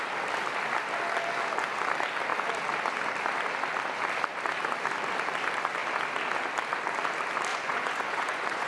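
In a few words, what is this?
audience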